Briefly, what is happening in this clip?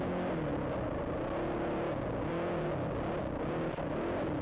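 Dirt bike engine, very loud, revving up and down constantly as the throttle is worked over a rough single-track trail.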